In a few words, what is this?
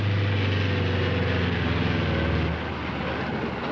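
truck engine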